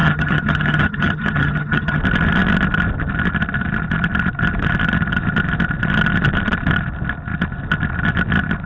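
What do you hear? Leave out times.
Mountain bike riding down a snowy track, heard from the bike- or helmet-mounted camera: a loud, steady rushing noise of wind on the microphone and tyres rolling, with a constant high hum.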